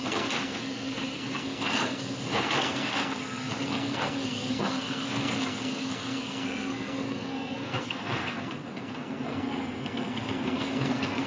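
Tracked JCB excavator's diesel engine running steadily under load, with scattered clanks and knocks from the bucket and tracks as it shoves a large boulder.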